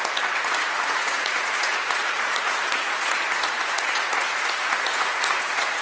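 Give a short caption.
Church congregation applauding.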